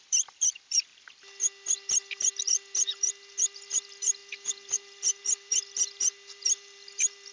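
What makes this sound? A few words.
cat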